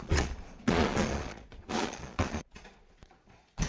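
A loose wooden door banging and thudding as it is wrestled about in a doorway: several heavy knocks, the loudest about a second in, and a last short thud near the end.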